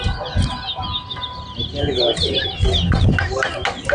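Caged towa-towa seed finches singing rapid, warbling chirps, phrase after phrase, with other birds around them.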